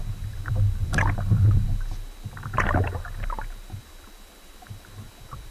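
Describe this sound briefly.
Sea water sloshing and splashing at the surface as a swimmer moves through small waves, over a steady low rumble.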